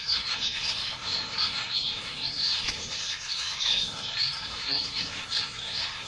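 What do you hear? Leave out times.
Society finches chirping and twittering continuously in quick, high notes.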